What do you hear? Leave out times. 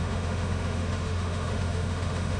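An engine running steadily at one constant speed: a low, even drone that does not rise or fall.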